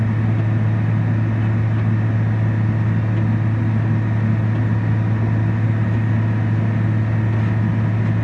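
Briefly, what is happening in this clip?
Vögele Super 1900-1 asphalt paver's diesel engine running steadily, a loud even drone with a strong low hum that holds unchanged.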